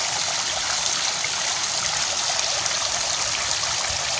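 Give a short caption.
Running water rushing steadily.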